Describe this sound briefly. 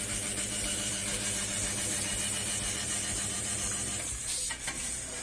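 Electroweld 100 kVA longitudinal resistance seam welder welding a steel drum seam: a steady electrical hum with a rapid pulsing and a sizzle from the water-cooled weld.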